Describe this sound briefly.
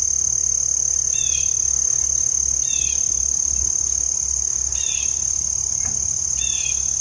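A steady, high, unbroken insect chorus of crickets or similar insects.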